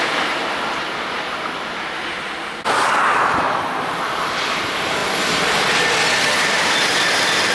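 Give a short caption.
Eurostar Class 373 high-speed trains passing at speed: a loud, steady rush of wheels on rail and air.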